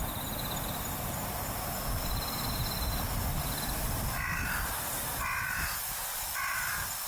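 A crow cawing four times, about a second apart, starting a little past the middle, over a steady low rush of noise. A faint high pulsed trill comes and goes in the first half.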